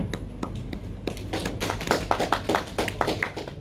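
A group of people clapping: a few scattered claps at first, then a full round of applause from about a second in.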